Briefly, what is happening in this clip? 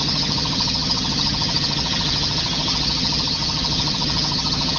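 Engine-driven table circular saw running and ripping a coconut-wood beam.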